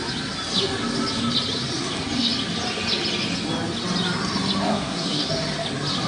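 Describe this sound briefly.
Outdoor ambience of small birds chirping, many short high chirps repeating over a low background murmur.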